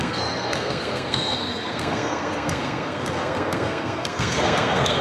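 Basketball game play: a ball bouncing, with repeated sharp knocks and short high shoe squeaks on the court. The noise of play grows louder near the end.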